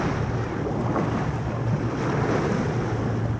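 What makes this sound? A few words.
fireworks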